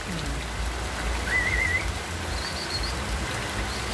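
Steady rain falling on roofs and leaves, with water running off the eaves. About halfway through, a brief warbling whistle sounds over the rain.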